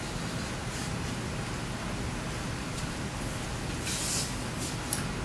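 Steady low rumble of classroom room noise, with a short hiss about four seconds in and another brief one just after five seconds.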